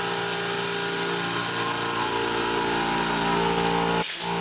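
CNC milling machine spindle driving a quarter-inch three-flute cobalt end mill as it cuts a bore in an aluminium block, with a compressed-air nozzle hissing to blow the chips clear. The sound is a steady whine over the hiss, with a brief drop-out a little after four seconds.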